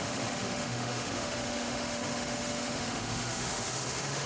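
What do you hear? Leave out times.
RMT S-FAB PDM 17-24 double-miter bandsaw running a cut cycle: a steady machine hum under a faint hiss.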